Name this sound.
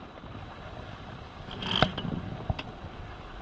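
snoring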